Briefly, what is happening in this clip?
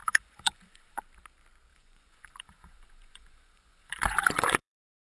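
Water sloshing and splashing at the sea surface close to the camera, with sharp clicks and knocks.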